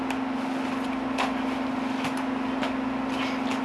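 Steady room hum with a few light clicks and taps of pack and bow gear, the sharpest about one and a half seconds in, as a hand reaches back over the shoulder toward the bow strapped to the pack.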